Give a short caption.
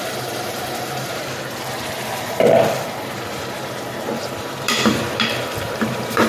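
Chopped tomatoes and fried onions sizzling in hot oil in a pressure cooker.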